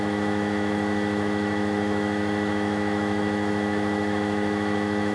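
Steady electrical hum made of several unchanging tones, with a hiss underneath.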